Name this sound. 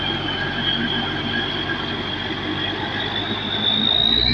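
bus engine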